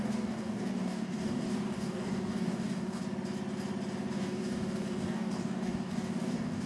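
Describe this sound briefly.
1982 Wheel Horse C-195 garden tractor's engine starting.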